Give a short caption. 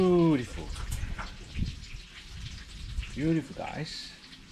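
A man's voice making two wordless sounds.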